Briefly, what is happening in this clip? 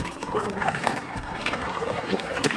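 Kayak paddle strokes: the blade dipping into calm river water with short, irregular splashes and drips beside an inflatable kayak.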